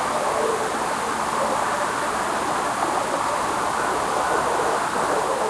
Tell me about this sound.
Ambience suburban night distant-traffic air some light movement
Low density urban aka suburban night time ambience including distant traffic and some light movement.
Recorded in South Africa on the internal mics on a Tascam DR-07.
air, ambience, ambient, atmosphere, city, distant-traffic, external, field-recording, general-noise, light, movement, night, some, soundscape, suburban, traffic